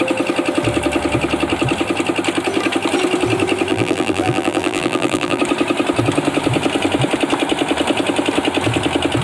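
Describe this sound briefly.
Drum concrete mixer's engine running steadily at an even, fast beat while the drum turns.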